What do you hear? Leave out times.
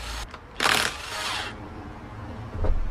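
Cordless impact wrench rattling in about six short bursts on the flywheel bolts of a Suzuki engine.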